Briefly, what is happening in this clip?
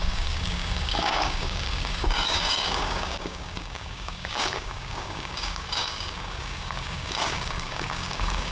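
Food sizzling and crackling as it fries in a pan.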